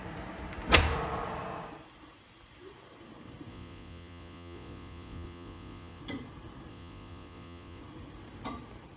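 A single sharp metal clunk with a short ringing tail about half a second in, from taking the baked loaf out of the oven; then quiet kitchen room tone with two faint clicks.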